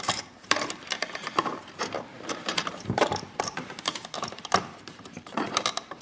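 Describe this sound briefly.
Irregular clicks, knocks and scraping as a wired receptacle is pushed and shifted into a wall electrical box, its metal mounting strap and stiff copper wires rubbing against the box.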